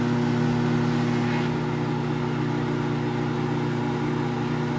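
Microwave oven running: a low, steady electrical hum from its transformer and magnetron, with no sparking from the grape inside.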